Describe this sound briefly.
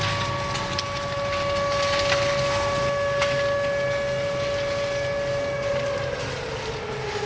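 Fire engine siren holding one steady tone over a low engine hum.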